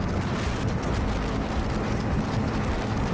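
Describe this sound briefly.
Steady wind roar on the microphone of a CFMoto 400NK motorcycle cruising at road speed, with the engine's hum running underneath it.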